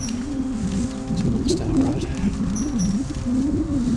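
Outdoor ambience with a low, wavering tone running through it over a heavy low rumble on the microphone, and a small bird chirping in quick two-note pairs, once near the start and again about three seconds in.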